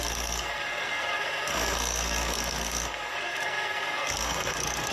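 Milling machine running with a twist drill boring holes in a steel block: a steady motor and gear hum, with the drill cutting in three spells of about a second and a half each, adding a hiss and a low rumble over the hum.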